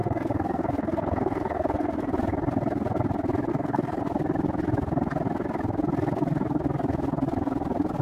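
Steady, dull noise of riding a bicycle along a paved trail: wind on the microphone and the rolling of the tyres, with no clear tone or breaks.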